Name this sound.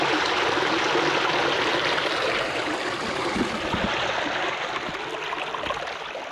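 stream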